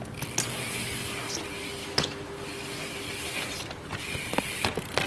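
BMX bike ridden on concrete: scattered clicks and knocks from the bike and its tyres on the ramps, with a sharper knock just after the start and another about two seconds in.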